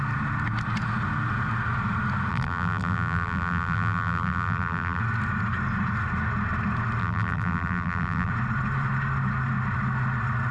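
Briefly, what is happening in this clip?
Dirt-track super truck's engine heard from inside the cab at racing speed. It runs hard and loud, its pitch easing and picking up a little as the throttle comes off and back on through the turns.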